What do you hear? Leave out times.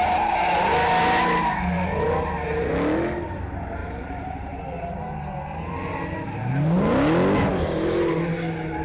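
Dodge muscle car V8 revving up and down hard through donuts, its rear tires spinning and squealing on the asphalt.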